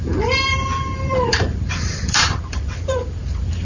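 A cat meowing: one long meow that rises and falls in pitch, then a single sharp knock, the loudest sound, and a brief second meow shortly after.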